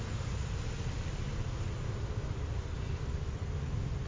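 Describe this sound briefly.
Car driving in the rain: steady low road rumble with tyre hiss.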